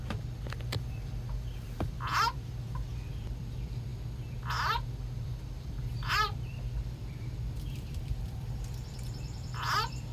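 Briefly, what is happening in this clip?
An animal calling over and over.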